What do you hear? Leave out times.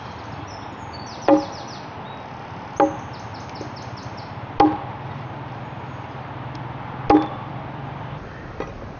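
Slow, single chopping strokes of a blade.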